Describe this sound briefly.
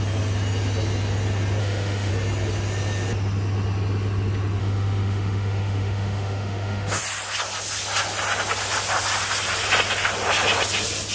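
A steady low machine hum.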